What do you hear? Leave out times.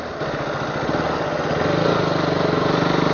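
KTM motorcycle engine running under way.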